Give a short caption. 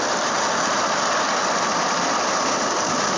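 Steel ball bearings serving as the four wheels of a homemade wooden cart, rolling fast down an asphalt road: a loud, steady rolling rattle.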